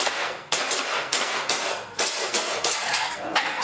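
Airsoft pistol firing a rapid string of shots, many of them in quick pairs, each a sharp crack with a short echo.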